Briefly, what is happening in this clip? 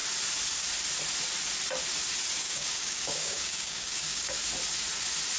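Caramelized onion slices sizzling hard in a frying pan with freshly added soy sauce, stirred with a wooden spatula that scrapes and taps the pan now and then.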